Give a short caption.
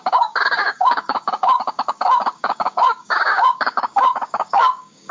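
Barred rail (tikling) calling.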